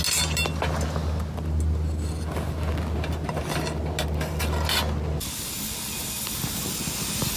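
Sharp clicks and clatter of fire-lighting gear being handled, with a few more clicks about four and a half seconds in. From about five and a half seconds in, a steady hiss as twig kindling burns in a stainless steel fire stand.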